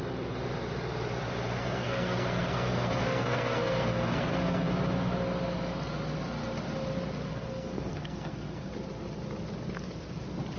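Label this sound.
tractor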